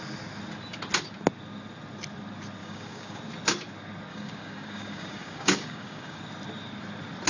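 Propeller of a Kinner B5 radial engine being swung through by hand on a cold start: a sharp snap from the engine about every two seconds as each blade is pulled down, four in all, without the engine firing.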